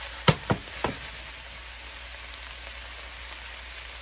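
Chopped cabbage and onions frying in a skillet, a steady sizzle, with three sharp knocks in the first second or so as the pan is handled on the stovetop.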